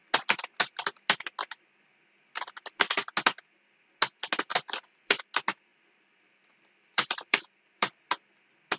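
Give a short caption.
Typing on a computer keyboard.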